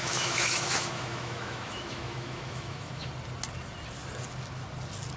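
An arrow striking a foam block archery target with a single sharp thwack right at the start, followed by a brief rustle. After that there is low background with a steady hum, and a single click about three and a half seconds in as an arrow is nocked on a compound bow.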